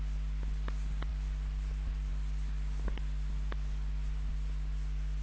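Chalkboard being wiped with a blackboard duster: a few short scrapes and taps over a steady low electrical hum.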